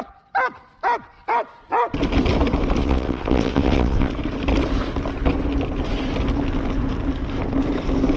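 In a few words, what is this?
dog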